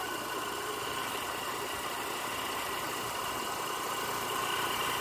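Small motorcycle engine running steadily as the bike rides along, with a steady rush of road and wind noise.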